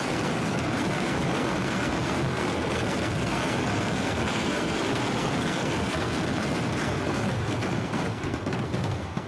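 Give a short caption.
Kerala vedikkettu fireworks barrage.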